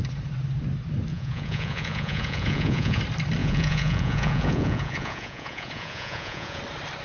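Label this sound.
truck engine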